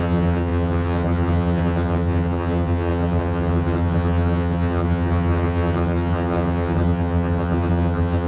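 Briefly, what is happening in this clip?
Zenith CH701's engine and propeller droning steadily, heard inside the cockpit in flight.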